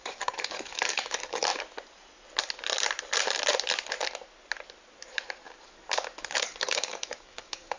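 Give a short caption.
Shiny plastic blind-bag packets crinkling in the hands in irregular bursts.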